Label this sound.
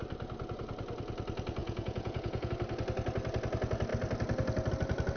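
engine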